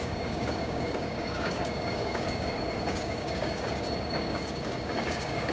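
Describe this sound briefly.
Freight train cars rolling past: steel wheels running on the rails with a steady rumble and rapid clicking. A thin, steady high ringing tone runs over it.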